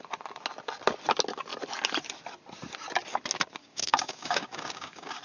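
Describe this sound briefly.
Cardboard box being opened and a table lamp unpacked by hand: the box and its packaging rustle and scrape, with many small irregular clicks and knocks as the parts are lifted out and the power cord is handled.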